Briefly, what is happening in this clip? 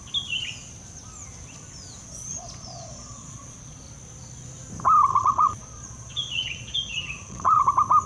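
Male zebra dove cooing.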